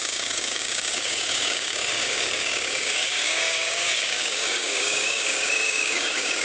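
Cordless mini chainsaw with a brushed (carbon-brush) motor cutting through a thick branch. Its motor whine wavers and sags in pitch as it bogs down under the load, the stalling that is frequent with cheap carbon-brush mini chainsaws.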